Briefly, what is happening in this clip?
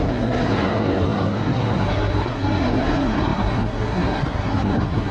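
Boeing 767-300ER freighter's two turbofan engines spooling up to high thrust on the takeoff roll.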